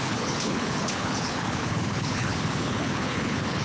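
Steady market din like road traffic, a continuous rumbling wash of noise, with two sharp light clicks about half a second and a second in.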